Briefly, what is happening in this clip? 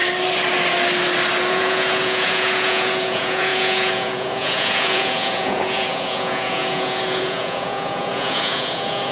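Shop vac running steadily with a whine, its hose nozzle drawn over a deer mount's hair to suck out cleaning foam and moisture. The suction note shifts as the nozzle seals against and lifts off the hair.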